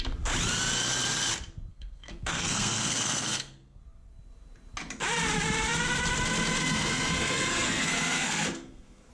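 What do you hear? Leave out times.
Cordless power tool spinning cylinder head bolts out of a PSA EB three-cylinder engine through a socket on an extension.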